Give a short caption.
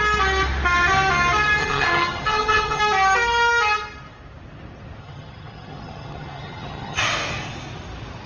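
Telolet basuri multi-note air horn on a passing truck playing a quick tune of stepped notes, over the rumble of the engine.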